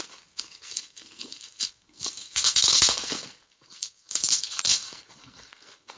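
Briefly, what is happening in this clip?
Packing tape being peeled and torn from white cardboard boards, with crinkling of the wrapping, in several bursts of ripping separated by pauses.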